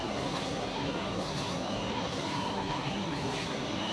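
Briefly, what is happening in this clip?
An eight-colour rotogravure printing press running.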